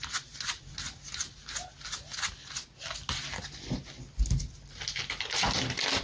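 Crinkling and tearing of a Magic: The Gathering Kaldheim draft booster pack's foil wrapper as it is ripped open, in quick crackly bursts, with a louder tear near the end.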